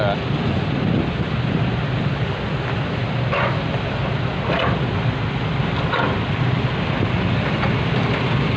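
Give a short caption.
Heavy diesel machinery, an Isuzu dump truck and an excavator, running with a steady low rumble.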